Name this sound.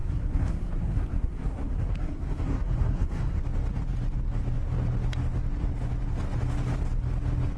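outboard motor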